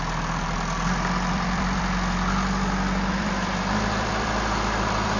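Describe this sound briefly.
JCB backhoe loader's diesel engine running, its pitch rising and falling again and again as the machine works its front loader bucket and manoeuvres.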